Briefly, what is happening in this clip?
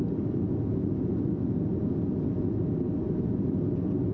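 Cabin noise of a Sukhoi Superjet 100 at takeoff power, heard from a seat over the wing.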